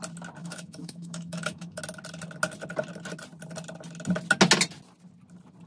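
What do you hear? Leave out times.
Metal engine parts clinking and clattering as they are handled, over a steady low hum.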